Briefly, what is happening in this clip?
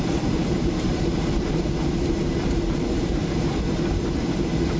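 Cabin noise in a Boeing 737-800 rolling on the ground: a steady drone from its CFM56 jet engines over a deep rumble of the wheels on the pavement.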